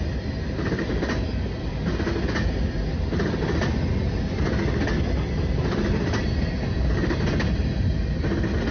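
Covered hopper cars of a freight train rolling past, steel wheels clicking over the rail joints, often in pairs, over a steady low rumble. The clicking stops at the very end as the last car goes by.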